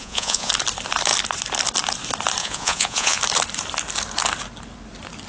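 Oil paper crinkling and crackling as hands in plastic gloves fold it, a run of small irregular crackles that thins out near the end.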